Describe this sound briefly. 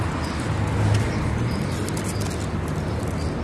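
Outdoor background noise with a steady low rumble, a few faint short high chirps and some light clicks.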